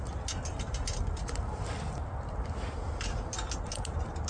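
Twig fire crackling and popping in a Firebox folding stove, with irregular sharp snaps over a steady low rumble. Light clinks come as steel cross-bars are laid across the stove's top.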